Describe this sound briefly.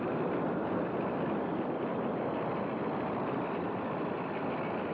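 Hetzer tank destroyer's engine running with its tracks moving, a steady mechanical din.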